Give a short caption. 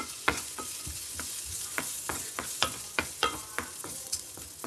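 Wooden spatula stirring chopped bawang in a non-stick frying pan: irregular scraping taps against the pan over the hiss of sizzling oil, as the bawang is sautéed until fragrant.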